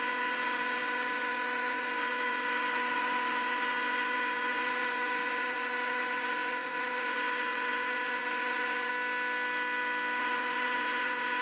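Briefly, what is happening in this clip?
Fritsch Pulverisette 19 universal cutting mill running, a steady hum of several stacked tones from its rotor.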